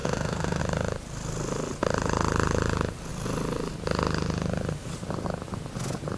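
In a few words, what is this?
cat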